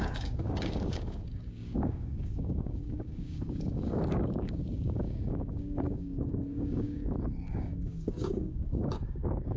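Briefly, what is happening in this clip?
Wind noise on the microphone, with scattered knocks and rustles as a large redfish is handled in a landing net on a boat's carpeted deck.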